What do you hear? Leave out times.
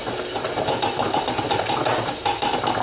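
Melted candle wax being poured from a metal pouring pitcher into small glass candle jars, with irregular light clicks and taps throughout.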